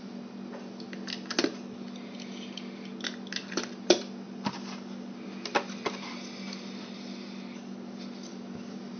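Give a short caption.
Light clicks and clacks of die-cast toy cars being handled and set into the compartments of a clear plastic storage case, coming in scattered bunches, over a steady low hum.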